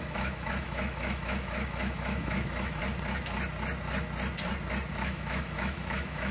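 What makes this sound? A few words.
excavator engine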